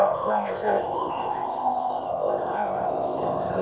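Singers' voices sliding down in pitch together in a vocal siren exercise, coached to keep the tone forward 'in the mask' all the way down.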